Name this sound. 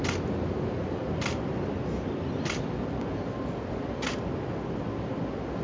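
camera shutter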